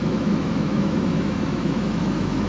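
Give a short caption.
JCB backhoe loader's diesel engine running steadily while the backhoe arm works its hydraulics, lifting concrete pipes off a truck. One sharp knock comes late on.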